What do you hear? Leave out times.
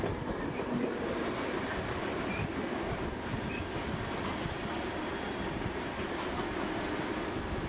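Passenger train cars rolling along the track, heard from beside the moving car: a steady rush of wheel and rail noise mixed with wind, with a few sharp clicks along the way.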